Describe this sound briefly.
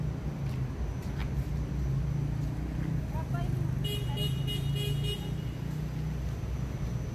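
Steady low rumble of city street traffic.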